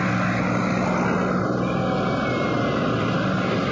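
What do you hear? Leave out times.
Two small tractor diesel engines running hard and steady under load as they pull against each other in a tug-of-war, with people's voices shouting over them.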